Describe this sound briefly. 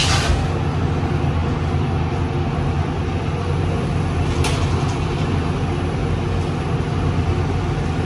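Otis Gen2 Regen lift car travelling down in its shaft: a steady low hum and rumble in the cabin.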